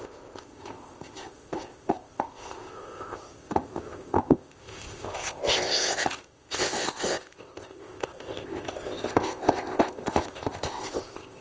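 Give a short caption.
Close-miked eating of spicy stir-fried cup noodles.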